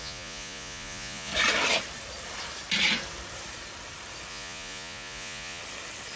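A metal spatula scraping against metal cookware about one and a half seconds in, then a sharp clank with a short scrape about a second later.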